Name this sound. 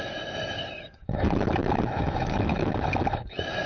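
snorkel breathing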